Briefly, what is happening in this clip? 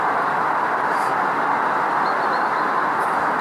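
Soviet L-class 2-10-0 steam locomotive L-5289 hauling its passenger train away into the distance, heard as a steady, even rushing noise.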